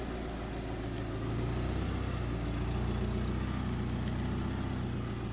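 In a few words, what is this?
car engine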